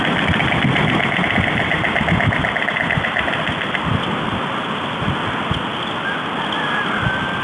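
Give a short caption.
White stork bill-clattering.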